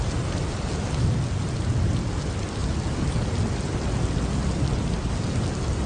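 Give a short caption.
Steady rain with thunder rumbling low underneath, swelling a few times.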